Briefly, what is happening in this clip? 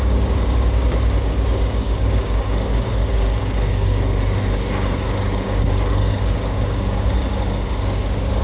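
Car engine idling with a steady low hum, slowly fading a little, with a few faint knocks.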